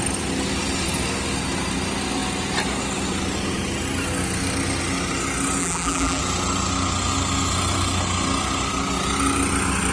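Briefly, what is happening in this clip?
Engines of compact construction machines running steadily, a tracked skid steer and a small tracked auger machine, with a low drone that shifts slightly in pitch as they work.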